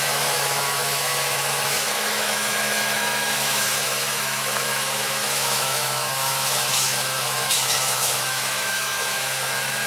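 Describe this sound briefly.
Petrol brush cutter engine running steadily at cutting speed, with a high-pitched note as it cuts through dense weeds. A few sharp ticks stand out, as the cutting head strikes stems.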